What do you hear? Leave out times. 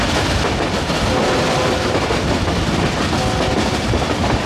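Passenger train running along the line, heard from aboard: the steady, loud noise of the coaches' wheels on the track and the rattle of the moving train.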